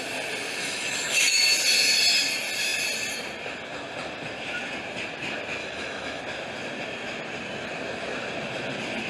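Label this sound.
freight train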